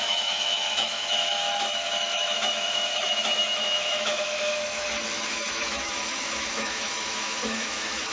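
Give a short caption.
Vevor portable metal-cutting bandsaw cutting thin-walled mild steel: a steady motor and blade whine with the rasp of the blade in the metal. Its pitch sinks gradually.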